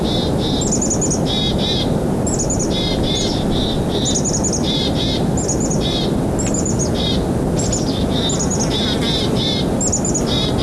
Soundscapes > Nature
AMBAlpn RaeLakes Cicadas, Birdsong, Distant Wind 02 ShaneVincent PCT25 20250708
General alpine lake ambience. Birds, cicadas, mountain wind This recording, along with the others in this pack, were taken during a 50-day backpacking trip along a 1000 mile section of the Pacific Crest Trail during the summer of 2025. Microphone: AKG 214 Microphone Configuration: Stereo AB Recording Device: Zoom F3 Field Recorder
afternoon, birds, cicadas, field-recording, wind